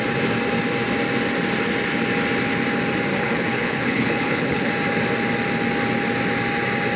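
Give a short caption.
John Deere 9780i CTS combine harvester running under load while harvesting rice: a loud, steady machine noise with constant high whining tones from the drives and threshing machinery.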